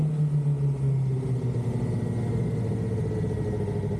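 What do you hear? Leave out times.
2023 Suzuki GSX-R600's inline-four engine under way, heard from the tank with wind rush.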